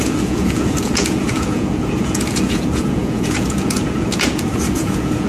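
Plastic tubing and connectors of a CRRT circuit being handled: a few light clicks and rustles, one a little louder just past the middle, over a steady low hum.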